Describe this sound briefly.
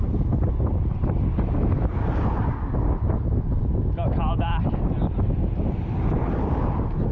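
Wind buffeting the microphone of a bicycle-mounted camera during a fast downhill ride: a loud, steady rush with a heavy low rumble throughout.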